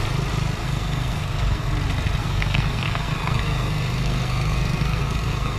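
Motor scooter engine running while riding over dirt, with wind rumbling on the microphone.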